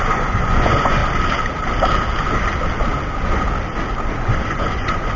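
River water rushing and splashing around a raft as a paddle dips into the current, with a steady low rumble of wind on the microphone.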